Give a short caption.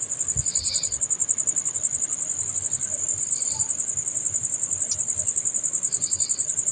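Insects trilling steadily at a high pitch.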